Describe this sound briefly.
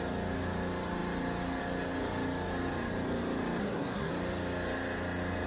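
Supermarket refrigeration compressor rack running: several compressors together making a loud, steady machinery hum with a constant low drone.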